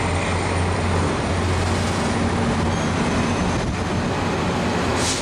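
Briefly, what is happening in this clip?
Virginia Railway Express bilevel commuter cars rolling past along the platform: a loud, steady rumble of wheels on the rails with a deep hum underneath.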